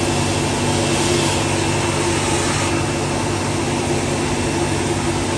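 LaserWash touchless automatic car wash running, a steady machine hum under the hiss of water spray; the hiss grows brighter for a moment about one and a half seconds in.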